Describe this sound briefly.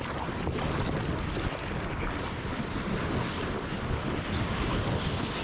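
Ocean surf breaking and washing ashore, with heavy wind buffeting the microphone.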